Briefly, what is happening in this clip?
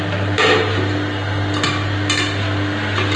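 Popcorn kernels starting to pop in hot oil and salt in a pan: about half a dozen scattered sharp pops at irregular intervals.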